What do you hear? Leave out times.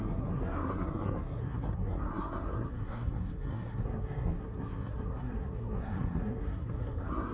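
Wind buffeting a GoPro microphone as a mountain bike rides fast over a dirt trail, with tyre and frame rumble from the rough surface.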